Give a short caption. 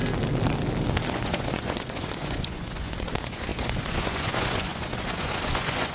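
Heavy rain pouring down and pattering on an umbrella overhead: a dense, steady hiss, with a low rumble now and then.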